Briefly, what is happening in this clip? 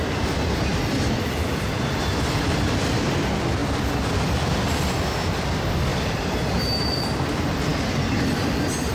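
Freight train rolling past.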